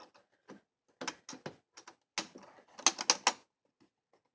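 Hard plastic clicking and knocking as the flip-up touchscreen panel of a Brother ScanNCut CM350 cutting machine is handled. The clicks are scattered at first, with a quick run of louder ones about three seconds in.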